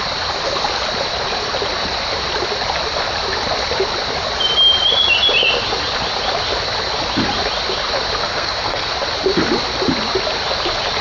中路坑溪, 埔里鎮桃米里 - Bird calls and Stream
Early morning, Bird calls, Brook
Zoom H2n MS+XY